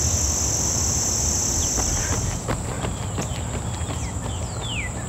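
Steady high-pitched buzz of insects such as crickets, thinning about halfway through, with a few short descending bird whistles near the end.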